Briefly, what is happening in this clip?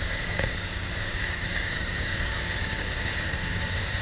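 Bayliner motorboat under way at cruising speed: its engine running steadily under a constant rush of wind and water. A few sharp knocks break through.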